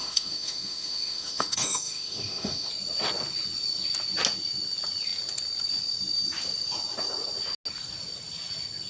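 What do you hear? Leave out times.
Scattered metallic clinks and taps of hand tools and engine parts being handled during motorcycle engine reassembly, a few of them sharp and ringing.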